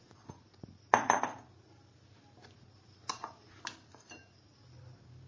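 Thick strained yogurt being tipped out of a cloth into a glass bowl: a short rustle and soft thump about a second in, then a few light clinks against the glass.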